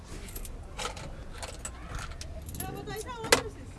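Small clicks and jingling rattles from moving about in a truck cab, with a sharper click about three and a half seconds in, over a steady low hum.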